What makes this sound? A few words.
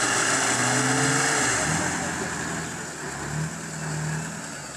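car engine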